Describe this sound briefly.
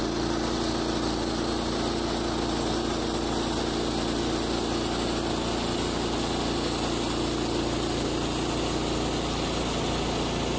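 Woodland Mills HM126 portable bandsaw mill running its 14 hp engine at a steady speed while the band blade cuts lengthwise through a Douglas fir log.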